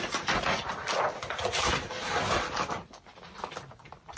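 Paper rustling and sharp knocks as a large spiral-bound picture flip book is handled and its page turned, dying away about three seconds in.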